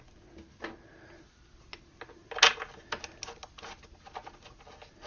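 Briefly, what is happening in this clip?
Motorcycle front brake caliper and ABS sensor being handled and fitted: scattered light metallic clicks and taps.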